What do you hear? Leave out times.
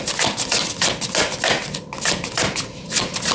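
A tarot deck being shuffled in the hands.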